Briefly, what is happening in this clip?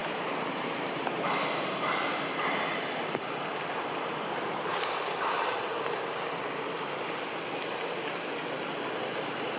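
Steady rushing outdoor background noise with a few short high-pitched chirps scattered through it.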